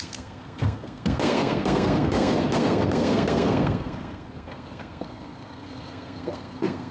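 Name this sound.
gunshot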